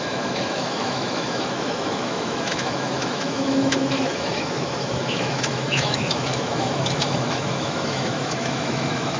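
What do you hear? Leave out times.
Steady cockpit noise of a Boeing 737-200 taxiing, its Pratt & Whitney JT8D turbofans at low power, with a few sharp clicks.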